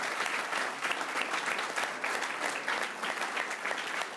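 Audience applauding: a loud round of many hands clapping, easing off slightly near the end.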